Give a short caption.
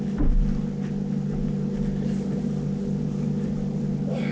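A steady low electrical hum.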